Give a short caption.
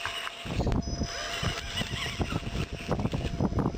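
Axial Wraith RC rock crawler's electric motor and drivetrain whining steadily as it crawls over rocks.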